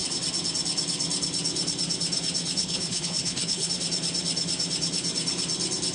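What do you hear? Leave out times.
Small toilet tissue rewinding machine running.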